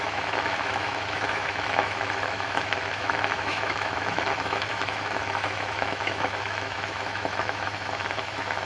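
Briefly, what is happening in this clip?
Fresh pho rice-noodle strands deep-frying in a wok of plenty of hot oil: a steady, dense sizzle and crackle.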